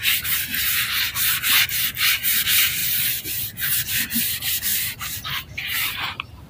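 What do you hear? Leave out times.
Flat paintbrush stroking wet wood finish onto a wooden slab.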